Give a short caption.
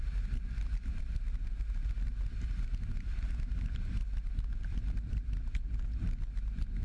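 Steady low rumble of a Jeep Patriot driving along a rough, wet dirt road, with scattered small clicks from the road surface.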